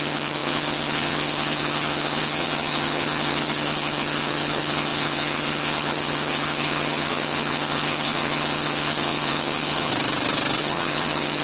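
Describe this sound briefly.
Engine of a motorised wooden outrigger boat running steadily at constant speed while towing a loaded banana boat.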